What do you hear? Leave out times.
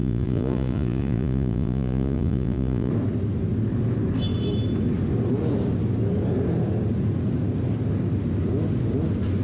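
Several motorcycle engines running at low speed together, a dense, steady exhaust drone, the nearest being a single-cylinder Yamaha R15 fitted with an aftermarket exhaust.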